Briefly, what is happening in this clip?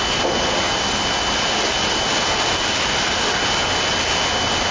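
Gloved hands rubbing and smoothing fiberglass tape along an epoxy-coated seam of a wooden boat hull.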